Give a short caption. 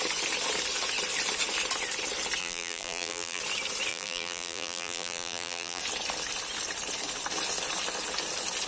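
Pieces of para fish deep-frying in hot oil in a metal wok, a steady sizzle full of fine crackles.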